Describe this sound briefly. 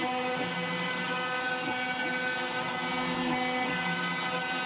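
CNC router spindle running at about 20,000 rpm with a 2 mm diamond-cut carbide end mill, milling 2 mm FR4 glass-fibre board: a steady whine of several tones over the hiss of the dust extraction. Lower stepper-motor tones start, stop and change pitch as the axes move.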